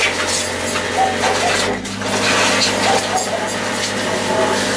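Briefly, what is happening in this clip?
Rough scraping and rubbing of hand tool work on a part, in several spells.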